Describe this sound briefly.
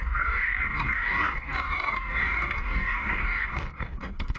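Onboard sound of a radio-controlled truck driving over concrete: its motor and gears whine steadily over rumble from the tyres and wind on the camera.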